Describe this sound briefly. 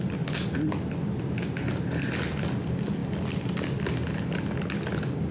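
Plastic Combos snack bag crinkling as it is handled, in faint scattered crackles.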